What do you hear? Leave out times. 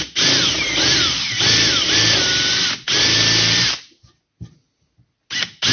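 Cordless drill boring through a hardwood axe handle, run in short trigger bursts with the motor whine rising and dropping each time; fed slowly to keep the wood from splintering.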